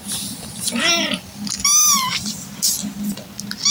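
Persian kitten meowing: three short high-pitched calls, the second and third higher than the first.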